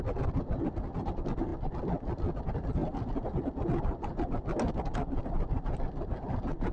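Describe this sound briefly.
521-series electric train running along the track: a steady low rumble with frequent irregular clicks and knocks from the wheels on the rails.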